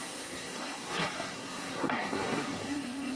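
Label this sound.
wood planer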